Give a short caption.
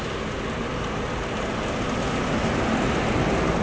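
XGMA steel-drum road roller's diesel engine running steadily, with a constant hum.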